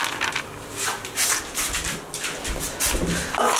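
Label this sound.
dog food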